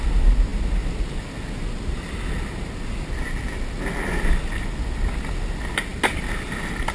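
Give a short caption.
Muffled riding noise from a bicycle rolling on pavement: low wind rumble on the microphone and a steady road hiss.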